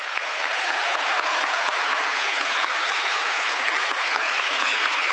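A large concert audience applauding, the clapping building over the first second and then holding steady.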